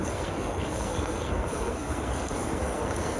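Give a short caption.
Outdoor ambience.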